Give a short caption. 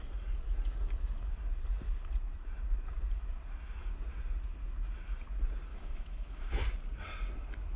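Wind rumbling on the camera microphone over open sea, with water sloshing and splashing around a stand-up paddleboard.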